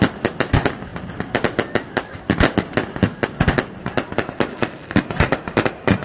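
A fireworks display going off in a rapid, irregular barrage of sharp bangs and cracks, several a second.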